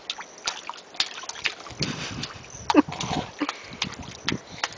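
Toddler splashing in a small inflatable paddling pool, hands and plastic toys slapping the water in irregular small splashes and sloshes that thicken after about two seconds. A short falling squeal comes about three seconds in.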